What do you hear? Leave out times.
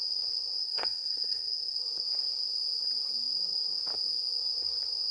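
Steady, high-pitched chorus of crickets singing without a break.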